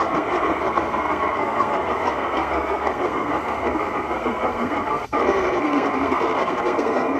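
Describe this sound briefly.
Qodosen DX-286 portable radio's speaker playing a weak medium-wave AM station on 1520 kHz.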